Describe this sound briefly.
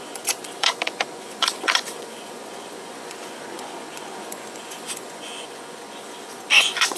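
Sparse clicks and taps of hand tools and small metal engine parts being handled during assembly.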